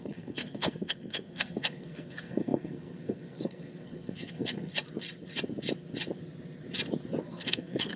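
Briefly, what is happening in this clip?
Rapid clicks, taps and light scrapes of small hard objects being handled, coming in bursts with rattling runs, over a faint steady hum.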